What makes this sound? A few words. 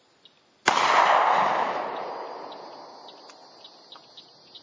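revolver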